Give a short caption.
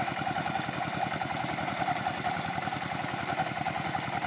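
Walk-behind double-drum vibratory roller running steadily, its engine going at an even pace as it rolls over a crushed-stone track.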